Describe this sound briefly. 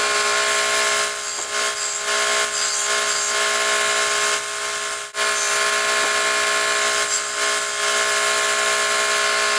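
Small bench belt sander starting up and running steadily while the steel blade of a Leatherman Sidekick is ground against the belt to take off its serrations. The grinding hiss comes and goes with the pressure.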